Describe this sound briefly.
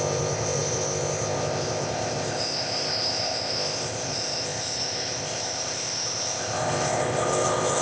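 Homemade turbo stove running: a turbocharger on a wood-fired barrel stove spins with a high whine that slowly climbs in pitch, over a steady loud droning hum.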